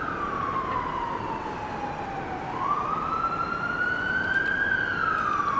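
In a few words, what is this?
siren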